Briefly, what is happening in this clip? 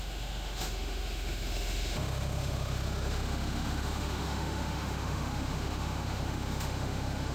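John Deere 5050D tractor's three-cylinder diesel engine running steadily under load as it pulls a tine cultivator through wet soil.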